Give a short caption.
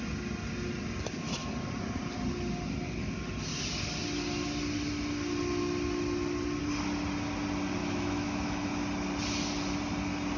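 Automatic car wash machinery running, heard from inside the car: a steady low rumble with water spray and brushes washing over the car, and a few brief hissing surges of spray.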